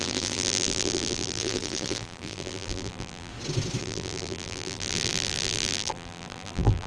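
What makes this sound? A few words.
sandpaper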